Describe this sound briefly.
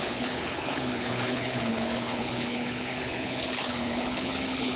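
Shark upright vacuum cleaner running on carpet.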